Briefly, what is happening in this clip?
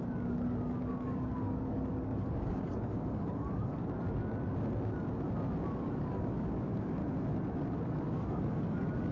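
Police cruiser driving at high speed, its loud steady engine and road noise filling the cabin.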